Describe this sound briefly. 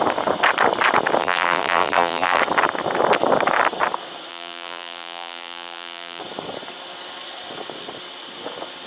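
Masking tape being pulled off the roll and pressed down with rustling newspaper, in three spells.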